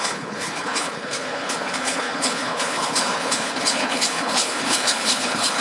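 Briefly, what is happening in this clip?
TGV high-speed train's power car moving slowly past along a platform as it pulls away: a steady hum and whine from its fans and traction equipment.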